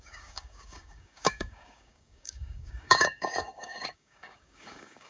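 Small items of camp tea gear clinking and knocking as they are handled on a rock, with a quick run of knocks about three seconds in and a soft hiss near the end.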